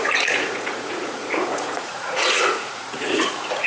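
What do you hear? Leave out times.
Wooden spoon dipping and scraping in an earthenware pot of soup broth.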